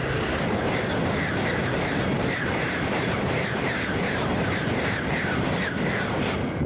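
Shinkansen bullet train passing at high speed right beside the track, a loud rush of air and wheel noise with a rapid rhythmic clatter of about three to four beats a second. It swells in at the start and cuts off abruptly near the end as the last car passes.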